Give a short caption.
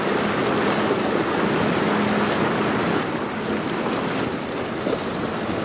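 Heavy wind buffeting the microphone over choppy, lapping river water.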